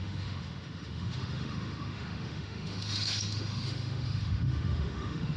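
Low, steady rumble with a short rustle of leaves about three seconds in.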